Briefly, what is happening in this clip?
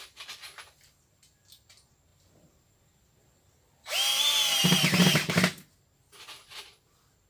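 Cordless drill-driver driving a screw into a woven rubber tyre strip.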